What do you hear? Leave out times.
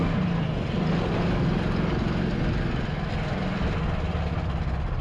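Small motorcycle engine running at low speed through a lane, with wind rushing over the microphone.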